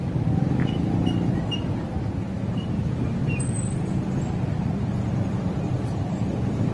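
Street traffic: a steady low rumble of road vehicles passing close by.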